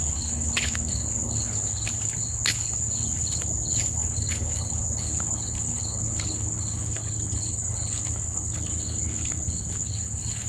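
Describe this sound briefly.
Insects singing: one steady high-pitched trill.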